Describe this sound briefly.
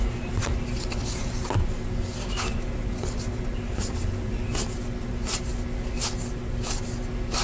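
Stack of Panini Classics football cards being flicked through by hand, card after card slid from front to back with quick light clicks and rustles, a few sharper snaps among them. A low steady hum runs underneath.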